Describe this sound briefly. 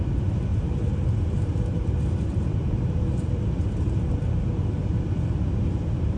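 Steady cabin roar inside a Boeing 737 MAX 8 on approach: its CFM LEAP-1B engines and the airflow past the fuselage make a deep, even rumble, with a faint steady mid-pitched hum running through it.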